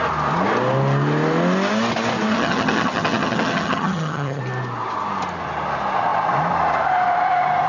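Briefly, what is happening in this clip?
Ford Sierra Cosworth's turbocharged 2.0-litre four-cylinder engine heard from inside the cabin, revving up and down over and over as the car is drifted, with tyres squealing.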